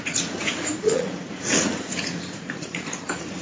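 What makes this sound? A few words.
cutlery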